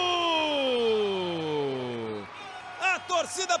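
A man's long drawn-out celebratory cry for a futsal goal, held for about two and a half seconds and sliding steadily down in pitch, followed near the end by a few short excited syllables.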